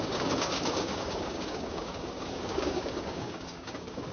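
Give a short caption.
Domestic racing pigeons cooing, several birds at once, in an enclosed loft.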